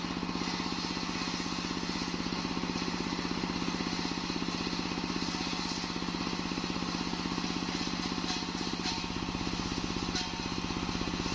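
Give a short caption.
Small single-cylinder diesel engine running steadily under load, driving a large circular saw blade that rips lengthwise through a log of kembang kantil (white champaca) wood. The high cutting noise rises and falls a few times as the log is pushed through the blade.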